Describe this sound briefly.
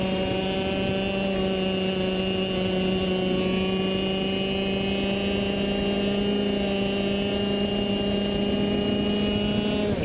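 Racing kart's two-stroke engine at high revs, its pitch climbing slowly as the kart accelerates along the straight.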